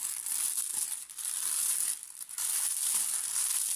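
Clear plastic bag of diamond-painting drill sachets crinkling noisily as it is handled, in irregular waves with a brief lull about halfway through.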